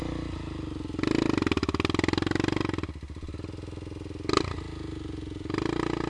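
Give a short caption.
Off-road motorcycle engine running and revving in repeated bursts as the bike is worked up a steep, muddy climb. A few sharp clacks cut through the engine sound.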